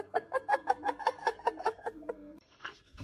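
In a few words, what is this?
dog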